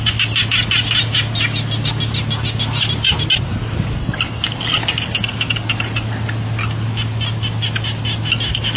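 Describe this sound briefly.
Field ambience: fast trains of high, sharp chirping calls over a low steady hum.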